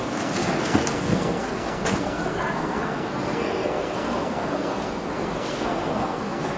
Aleksis Kiven katu, Helsinki, Suomi - Flea market ambient
Flea market Valtteri. Flea market ambient soundscape at Vallila storehouses.
Helsinki, Finland